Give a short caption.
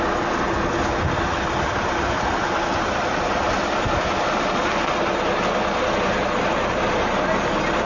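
Children's voices calling and shouting at a distance, blended into a steady hum, with a few brief clicks.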